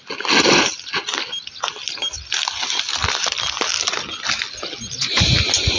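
Footsteps crunching through dry grass and straw stubble, with irregular crackles throughout and heavier steps just under a second in and near the end.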